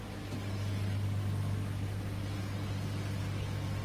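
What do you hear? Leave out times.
Steady hum of an exhaust fan running.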